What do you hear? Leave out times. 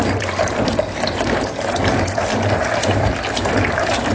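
Tap water running into a plastic basin of dry beans while a hand swishes and rubs them clean, a steady rushing splash. Before the tap comes on there are only faint scattered clicks.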